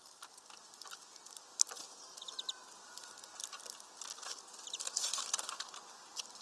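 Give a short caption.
Finches, European greenfinches among them, feeding at a mesh seed bag.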